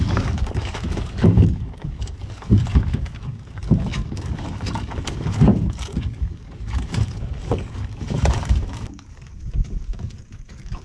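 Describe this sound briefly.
Work noise aboard a small boat: irregular knocks and thumps over a low rumble of water and wind.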